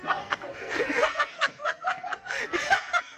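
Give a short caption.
People laughing hard, in quick repeated bursts.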